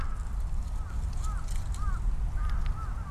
Ichimiyake, Yasu-shi, Shiga-ken, Japan - Crows at Ichimiyake
Noisy crows calling and responding, quiet Japanese bush warblers and other birds, children playing and other human sounds heard over the rumble of vehicles and aircraft on a Sunday at noon in Ichimiyake, Yasu City, Shiga Prefecture, Japan. Recorded on a Sony PCM-M10 with small omnidirectional mics attached to a bicycle handlebar bag. See details are and photos at Shiga Rivers.